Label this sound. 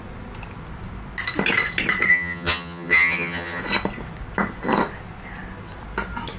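spoon and bowl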